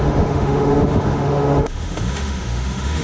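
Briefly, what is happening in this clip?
Outboard motor running at a steady speed with the boat under way, wind rushing on the microphone.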